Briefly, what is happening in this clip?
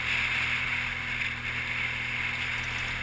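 BMW R1200GS boxer-twin engine running while the motorcycle is ridden at road speed.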